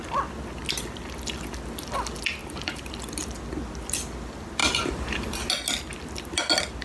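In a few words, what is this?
cutlery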